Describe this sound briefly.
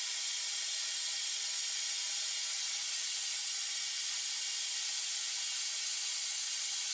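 Compressed air hissing steadily through a venturi vacuum coolant-fill tool as it pulls a vacuum on the truck's cooling system before refilling with coolant.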